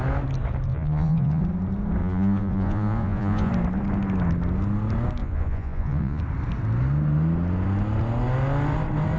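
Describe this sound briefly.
Turbocharged 1JZ VVT-i inline-six in a Nissan 350Z, revving hard while drifting. The engine note climbs and drops again and again over the hiss of tyres on wet pavement.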